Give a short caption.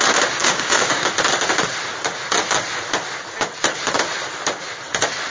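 Kerala temple-festival fireworks (vedikettu): firecrackers going off in a dense, rapid stream of sharp bangs.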